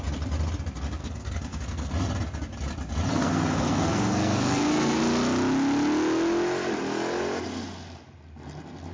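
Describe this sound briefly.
Drag race car making a pass.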